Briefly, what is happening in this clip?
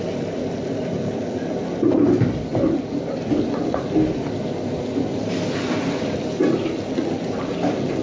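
Kienyeji chicken pieces cooking in their broth in a pan, sizzling and bubbling steadily.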